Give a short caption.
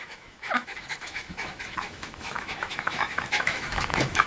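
Small dog panting quickly during rough play with another dog.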